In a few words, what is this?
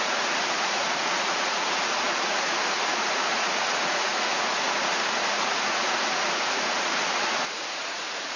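running water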